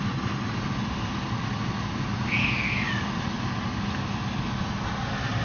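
A steady low mechanical hum. About two seconds in, one short high call falls in pitch.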